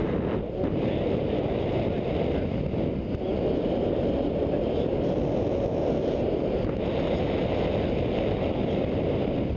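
Steady, loud rush of wind buffeting the camera's microphone in flight: a dense low rumble with no pauses.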